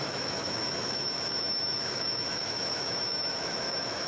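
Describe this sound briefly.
Metre-gauge Rhaetian Railway train on the Bernina line rolling past on a tight curve, its wheels squealing in two long, high-pitched tones.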